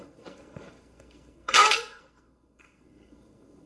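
Coins and small items handled in a homemade cardboard-box toy coin machine: a few light clicks, then one short, loud clatter about two seconds in.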